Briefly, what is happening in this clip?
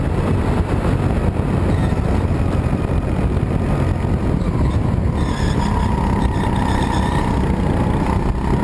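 Go-kart engine running flat out while lapping, heard from the driver's seat, its pitch rising and falling as the kart accelerates and slows through the corners.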